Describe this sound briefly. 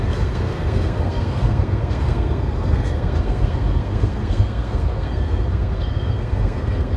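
Passenger cars rolling across a steel truss bridge: a steady low rumble with regular clicking of the wheels over the rail joints.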